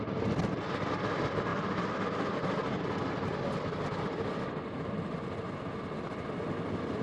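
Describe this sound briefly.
Inside a Suzuki Ignis on the move: steady engine drone and road noise in the cabin.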